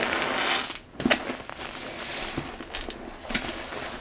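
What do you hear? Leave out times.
Large soft yellow car sponge full of dish-soap suds squeezed and released by hand, again and again: wet squelching in swells, with dense crackling and popping of the foam.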